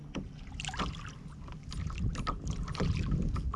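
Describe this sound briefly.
Water lapping and slapping against a fishing kayak's hull, with scattered small knocks and clicks of gear on the boat.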